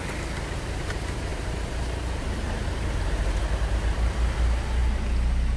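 Low, steady rumble of a 4x4's engine and tyres heard from inside the cabin as it drives slowly along a dirt trail, growing a little louder in the second half.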